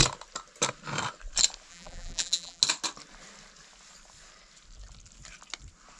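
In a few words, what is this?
pressure cooker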